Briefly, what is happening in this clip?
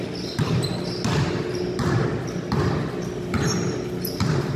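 Basketballs bouncing on a hard court floor.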